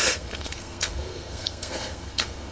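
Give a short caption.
Instant ramen noodles being slurped from chopsticks.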